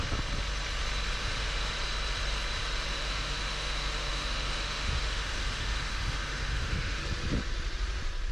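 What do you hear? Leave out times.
Honda engine idling steadily, heard up close in the engine bay, with the replaced alternator charging the battery at a healthy 14.2 volts.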